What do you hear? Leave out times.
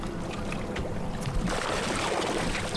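A hooked fish thrashing and splashing at the water's surface beside the boat as it is reeled up on a jigging rod.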